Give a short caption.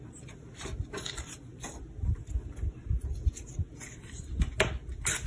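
Paper torn into narrow strips along the edge of a small metal ruler.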